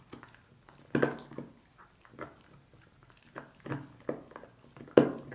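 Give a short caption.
A dog gnawing and chewing on a pork bone (a pig's trotter): irregular crunching and clicking of teeth on bone, with several louder crunches.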